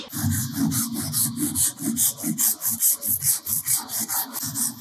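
Hand saw cutting an Orac C393 Steps cornice profile held in a mitre block, in quick, even back-and-forth strokes, several a second. The soft profile material cuts easily.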